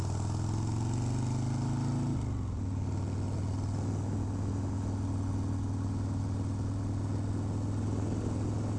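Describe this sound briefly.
The V-twin engine of a 1991 Harley-Davidson Dyna Glide Sturgis, heard from the rider's seat while riding.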